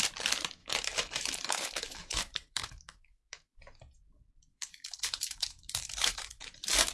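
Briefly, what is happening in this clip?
Trading card pack wrappers being torn open and crinkled by hand, in two spells of dense crackling with a short pause between.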